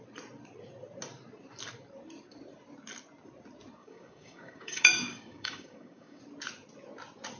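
Fork and fingers working at a plate of food: a string of soft clicks and taps, and about four and a half seconds in one loud ringing clink of the metal fork against the dish.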